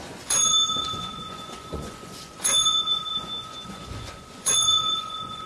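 A small bell at the typewriter table struck three times, about two seconds apart, each strike ringing on clearly for a second or two.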